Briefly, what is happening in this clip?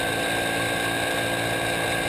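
Small race car's engine running hard at nearly constant high revs, loud and steady, its pitch only rising and dipping slightly through the corners.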